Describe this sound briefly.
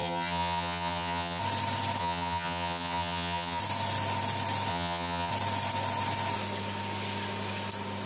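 A pan of spiced mushrooms cooking with a steady hiss over a constant hum, with a few light clicks.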